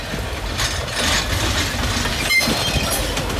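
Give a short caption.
Double-stack intermodal freight cars rolling past.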